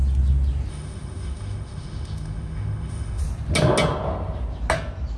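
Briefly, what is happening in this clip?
Metal rotisserie spit scraping as it is lifted off the brick stove.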